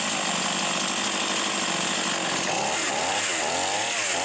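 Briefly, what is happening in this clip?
Husqvarna 51 chainsaw's 50cc two-stroke engine idling steadily, unattended on a bench.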